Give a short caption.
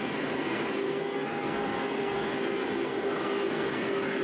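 Rainbow canister vacuum cleaner running steadily with an even motor whine over a rush of suction as its hose attachment is drawn through a cat's fur.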